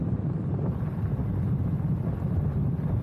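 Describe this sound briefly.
Steady wind rumble on the microphone over a moving vehicle's running noise, as heard while riding.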